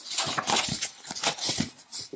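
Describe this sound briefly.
A paperback picture book being handled and its cover opened: the paper rustles and scuffs in quick, irregular bursts.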